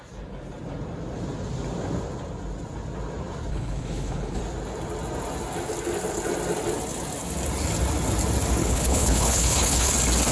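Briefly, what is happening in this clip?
Istobal in-bay automatic car wash running.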